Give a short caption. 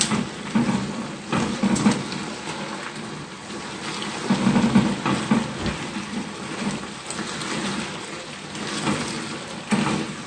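A pan of palm-oil stew with fish, crab and meat simmering with a crackling, bubbling hiss while a silicone spatula stirs through it, making irregular wet squelches.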